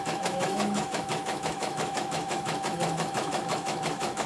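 CNY computerized embroidery machine stitching a design, its needle ticking at an even rate of about seven stitches a second over a steady motor whine. It is running smoothly again after a total jam was repaired. The whine stops near the end.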